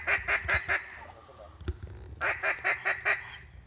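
Duck quacking: two quick runs of loud quacks, about five a second, each run lasting about a second, the second coming about two and a half seconds in.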